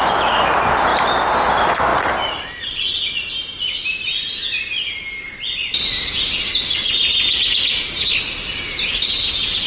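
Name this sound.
birds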